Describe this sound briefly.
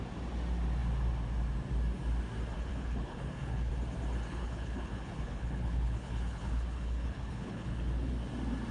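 East Midlands Trains Class 222 Meridian diesel multiple unit passing.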